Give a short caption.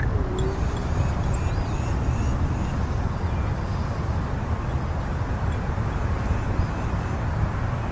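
Outdoor background: a steady low rumble, with a few faint short high chirps.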